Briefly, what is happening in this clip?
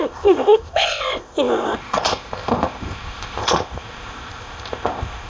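A small dog whining excitedly.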